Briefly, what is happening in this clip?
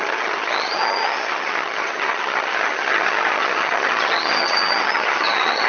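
Audience applauding, with a few high whistles rising in pitch at intervals.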